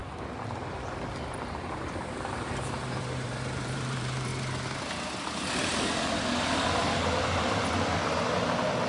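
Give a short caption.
Vehicle noise.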